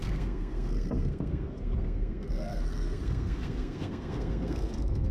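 Low rumbling buffeting on the camera microphone, typical of wind and handling noise, swelling just before the end. A few faint knocks come through it, the clearest about a second in.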